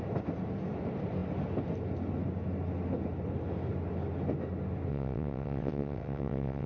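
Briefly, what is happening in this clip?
Running noise of a KiHa 185 diesel limited-express railcar at speed, heard from inside the car: a steady low engine and rolling drone with wheels clicking now and then over rail joints.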